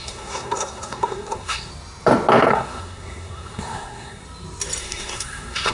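Tools and hard parts knocking and clinking as someone works by hand in a van's engine bay, with one louder clatter about two seconds in and a couple of sharp clicks near the end.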